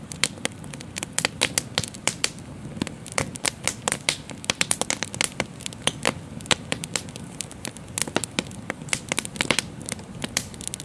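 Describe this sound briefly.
Open fire crackling: sharp, irregular pops and snaps over a low, steady rush of flame.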